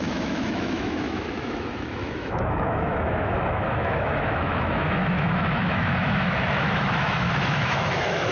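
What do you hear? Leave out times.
Twin afterburning turbofan engines of MiG-31K interceptors at full power: dense jet noise from a low pass overhead and a takeoff.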